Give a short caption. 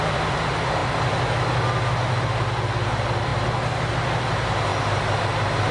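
KiHa 100 diesel railcar's engine idling while the railcar stands still: a steady low drone.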